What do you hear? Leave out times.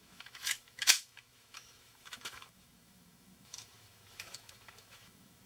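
Pistols and a magazine being picked up and loaded by hand.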